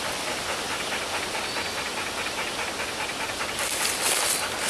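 Steady hiss for about four seconds, then footsteps crunching and brushing through leafy forest undergrowth, growing louder near the end as the walker comes close.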